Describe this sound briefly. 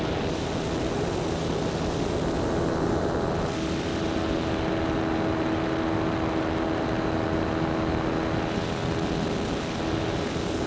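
Nitro glow engine of a 120-size RC sport plane running steadily in flight, heard from a camera mounted right beside it, its pitch wavering as the plane manoeuvres. Wind and propeller rush over the camera rises and falls.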